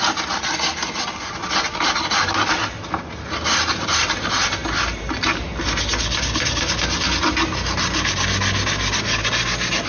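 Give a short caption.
Abrasive paper scrubbed against the oil-pan mating surface of a Ford 4.6 V8 engine block, cleaning it for the new pan gasket. The scraping comes in four spells with short breaks.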